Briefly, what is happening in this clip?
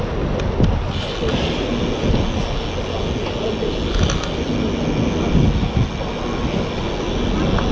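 Wind buffeting an action camera's microphone while riding a bicycle along a city road, a steady loud low rumble with traffic noise underneath.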